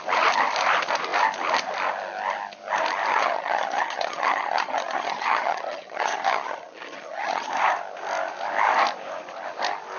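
WindSingers, small noisemakers swung around on cords, whirring as they are whirled overhead, with a rough buzzing tone that rises and falls in repeated swells with each swing.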